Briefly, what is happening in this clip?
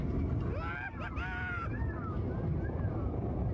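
Expedition Everest roller coaster train rolling along its track with a steady low rumble and wind on the microphone.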